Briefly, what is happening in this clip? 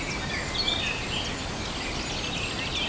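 A dense chorus of many songbirds chirping and trilling without a break, over faint steady background noise.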